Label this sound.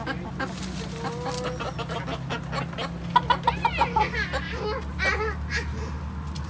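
chicken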